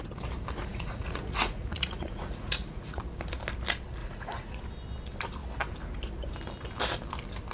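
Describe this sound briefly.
Close-up eating sounds: chewing and crunching of fried prawns and fish eaten by hand, with irregular sharp crackles as the prawn shells are broken and pulled apart.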